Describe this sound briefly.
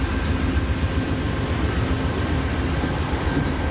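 Amtrak GE Genesis P42DC diesel locomotive running close by, a loud, steady engine drone with a constant low hum.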